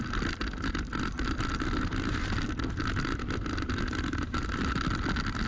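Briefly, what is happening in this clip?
Fantic Integra electric mountain bike riding a rocky singletrack: tyres rumbling over stones, with frequent rattles and knocks from the bike, and a steady high whine throughout.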